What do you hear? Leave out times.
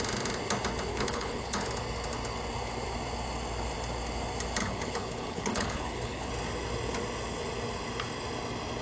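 Oxyacetylene torch burning with a steady hiss, set to a slightly carburizing, feathered flame while it heats an aluminum coil tube for brazing.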